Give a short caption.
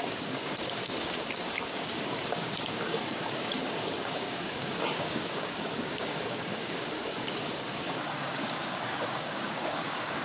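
River water running steadily over rocks.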